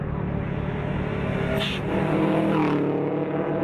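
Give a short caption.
Rally car engines revving hard and passing by on a tarmac stage, the pitch climbing and dropping through gear changes and sweeping as cars go past. The sound changes abruptly several times between passes.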